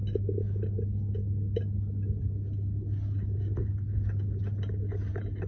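A steady low hum in a small room, with scattered light clicks and taps.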